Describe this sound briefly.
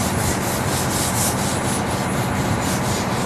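Mount Washington Cog Railway steam train moving away down the mountain, a steady rough clatter and rush of the locomotive and its rack-and-pinion running gear.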